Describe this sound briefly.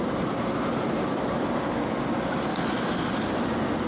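Diesel engine of a Hitachi ZX135US hydraulic excavator running steadily as it digs riverbed sediment.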